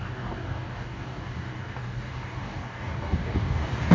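Level crossing warning alarm yelping, a rising-and-falling tone repeating about three times a second that fades after a couple of seconds, over the low rumble of an approaching passenger train. The rumble grows louder near the end, with knocks and clatter as the train comes alongside.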